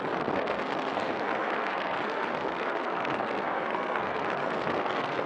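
Snowmobile riding at speed: a loud, steady rush of wind over the microphone with the snowmobile's engine running underneath.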